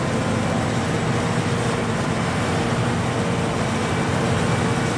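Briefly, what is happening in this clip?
John Deere self-propelled forage harvester running steadily as it chops maize, a constant machinery drone with a steady hum, with tractors running alongside.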